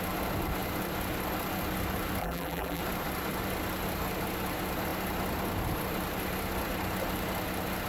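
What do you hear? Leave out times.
2012 Chrysler Town & Country's 3.6-litre V6 idling steadily under the open hood, with the air conditioning switched on and the fan at its highest setting. The engine is quite loud.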